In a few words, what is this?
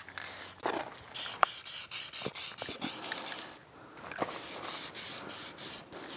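spray paint can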